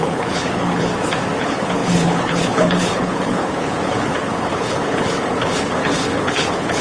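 Pastel stick making quick marks on drawing paper: short, irregular scratches and ticks, a few a second, stopping shortly before the end.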